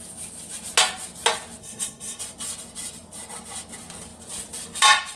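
A pastry brush rubbing and scraping oil around the inside of a metal loaf pan in quick, repeated strokes, greasing it. Three sharper knocks come through, the loudest about four and a half seconds in.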